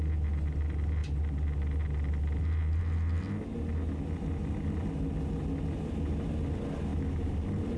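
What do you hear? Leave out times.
Shelby Mustang GT350R's engine idling with a steady low drone, heard from inside the cabin while the car stands still.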